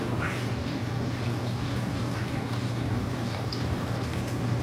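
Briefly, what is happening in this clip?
Karaage chicken pieces deep-frying in hot oil in a commercial twin-vat fryer: a steady sizzling and bubbling of the oil over a low hum, with a few short clicks.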